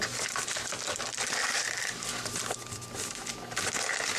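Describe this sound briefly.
Plastic and foil wrapping crinkling and rustling, with scattered clicks and taps, as a sealed trading-card hobby box is opened and its foil packs are taken out and handled.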